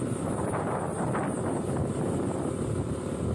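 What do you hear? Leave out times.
Small motorcycle engine running as the bike rides along.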